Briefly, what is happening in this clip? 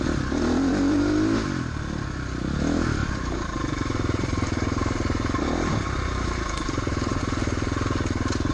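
Off-road motorcycle engine running under load during an enduro special test. Its pitch rises and falls again and again as the throttle is opened and closed.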